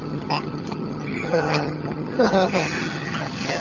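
Brief snatches of a voice, about one and a half and two and a half seconds in, over low, steady outdoor background noise.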